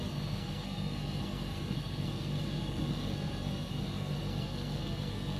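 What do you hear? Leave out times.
A steady mechanical hum with a faint high whine over it.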